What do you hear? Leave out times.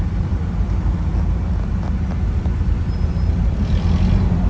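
Road traffic heard from inside a car creeping along in a traffic jam: a steady low engine and road rumble.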